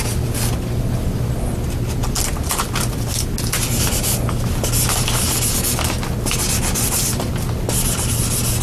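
Hobby heat-sealing iron with a cloth sock sliding over a vinyl decal on an RC airplane wing, heating the decal's adhesive so it sticks again: irregular soft rubbing and scratching strokes.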